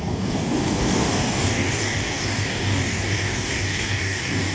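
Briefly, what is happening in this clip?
E2 series Shinkansen passing through the station at speed without stopping.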